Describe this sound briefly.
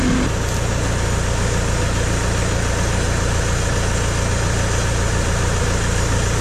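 Tractor engine running steadily while it pulls a mole plough through the ground to lay water pipe.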